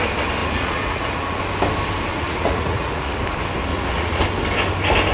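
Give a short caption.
A DE10 diesel-hydraulic locomotive pulls a container freight train away from the station, its engine giving a steady low drone.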